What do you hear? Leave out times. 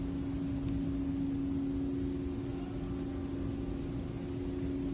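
A steady low hum with a deep rumble beneath it, holding the same few tones without change.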